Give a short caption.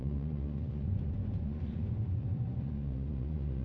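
Cabin noise inside a moving road vehicle: a steady low engine and road rumble.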